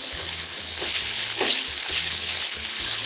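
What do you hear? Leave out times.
Sliced onion and poblano pepper strips sizzling in oil in a stainless frying pan as they start to sauté.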